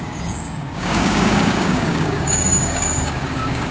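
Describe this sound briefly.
Natural-gas automated side-loader garbage truck working the curb, its engine running steadily under a series of sharp knocks and bangs as the arm grips, dumps and sets down carts.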